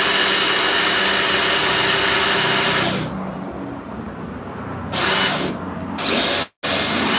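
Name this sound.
power drill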